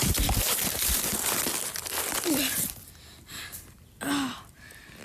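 Dry leaf litter crunching and rustling against a handheld camera as it is jostled and dragged low over the forest floor, with thumps of handling on the microphone. After about three seconds it goes quieter, with two short voice sounds.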